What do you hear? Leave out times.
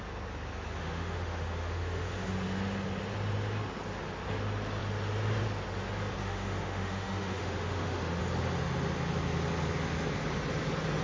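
Caterpillar 772 off-highway dump truck's diesel engine running as the truck drives up, growing louder as it comes close, its low note stepping to new pitches several times.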